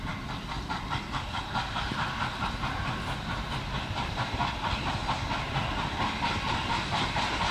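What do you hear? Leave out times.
Norfolk & Western 611, a J-class 4-8-4 steam locomotive, working under steam with steady rhythmic exhaust chuffs.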